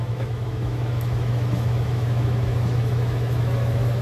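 Chicken and vegetables sizzling in olive oil in a frying pan over a steady low hum. Near the end a faint motor whine starts as a battery-powered salt or pepper grinder dispenses seasoning.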